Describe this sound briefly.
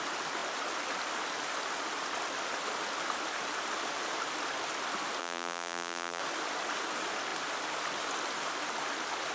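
Gentle stream of water flowing steadily: an even, unbroken rushing and babbling.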